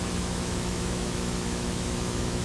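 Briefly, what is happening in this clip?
Steady hiss with a low electrical hum underneath, the noise floor of an analogue video tape transfer, with no commentary or crowd sound.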